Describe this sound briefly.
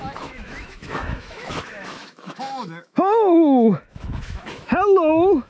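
A person imitating a loon's wail.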